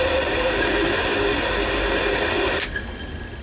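Butane jet flame of a TorJet Turbo jet lighter hissing steadily against an aluminium can. It cuts off with a click about two and a half seconds in.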